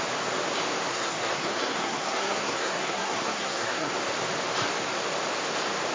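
A steady, even hiss, with a few faint ticks near the middle.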